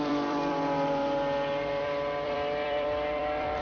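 Performance car engines at speed on a race circuit: one high engine note dominates, falling slowly and evenly in pitch, and cuts off abruptly near the end.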